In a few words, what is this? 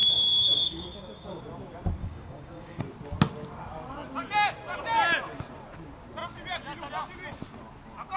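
referee whistle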